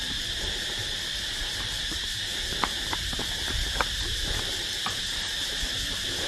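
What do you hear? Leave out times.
Steady, high-pitched chorus of insects, unbroken throughout, with scattered light footsteps on a concrete path.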